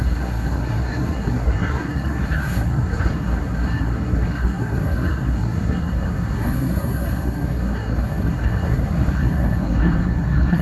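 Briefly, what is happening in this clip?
Approaching Canadian National freight train's diesel locomotives.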